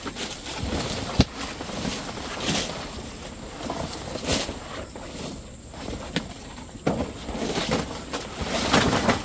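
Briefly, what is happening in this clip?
Rustling and crinkling of a plastic fruit bag being pulled over a jackfruit on the tree.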